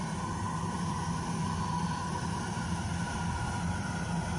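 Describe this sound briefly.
Kubota DC-93 combine harvester's diesel engine and threshing gear running steadily under load as it harvests rice, growing slightly fainter as it pulls away.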